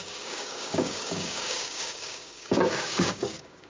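Steady sizzle of meat frying in a pan, with a few knocks from handling at the fridge. The hiss cuts off suddenly near the end.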